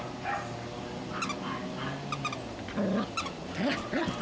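Cocker spaniel puppies barking in play while they wrestle. A few short calls come early, and louder ones come near the end.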